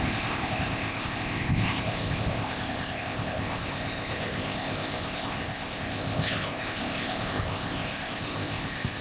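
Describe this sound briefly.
Carpet extractor's vacuum and spray running steadily as the steel extraction wand is drawn across the carpet, a constant hiss.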